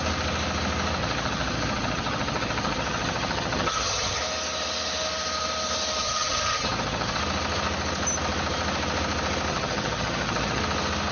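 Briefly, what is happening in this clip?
Circular saw of a small sawmill, driven by a stationary engine that runs steadily throughout, ripping lengthwise through logs in several passes. Each cut adds a loud hiss and a thin whine over the engine drone, and these ease off between passes.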